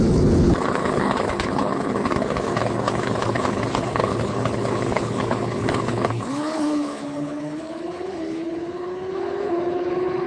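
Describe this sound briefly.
Motorcycle engine sounds at a drag strip, split by sudden cuts. First comes loud wind and engine noise with a slowly falling pitch.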